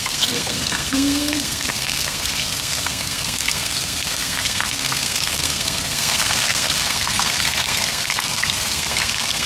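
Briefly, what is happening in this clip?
Sesame-coated glutinous rice balls deep-frying in hot oil: a dense, steady sizzle that grows louder.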